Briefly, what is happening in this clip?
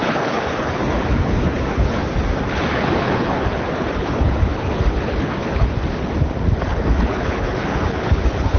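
Small ocean waves breaking and washing up the sand around a shore rock.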